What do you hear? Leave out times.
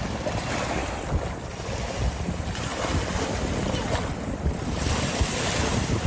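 Wind buffeting the microphone in gusts.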